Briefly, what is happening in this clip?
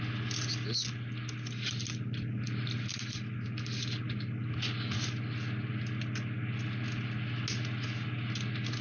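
Scattered clicks, taps and scraping as a CubicFun 3D puzzle's parts sheet is handled and pieces are pressed out of it, over a steady low hum.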